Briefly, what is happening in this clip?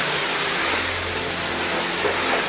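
High-pressure water spray hitting a wet tiled floor.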